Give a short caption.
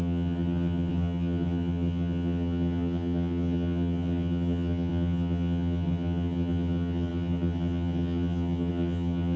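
Jet airliner cabin noise heard from a window seat: a steady rush of engines and airflow, with a thin steady whine on top and a low drone that drifts slightly in pitch.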